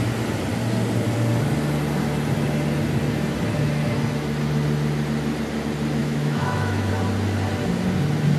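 Steady hum of a powered-on Leadwell LT25 CNC lathe, with an even hiss over it; its low droning tones step up and down in pitch several times.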